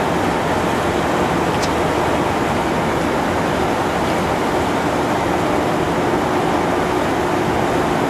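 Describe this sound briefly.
A ferry's engines under way with its propeller wash churning behind the stern: a steady rushing of water over a faint, even hum.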